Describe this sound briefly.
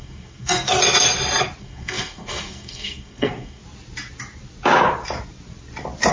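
A metal spoon clinking and tapping against a glass jar and a stainless steel pot.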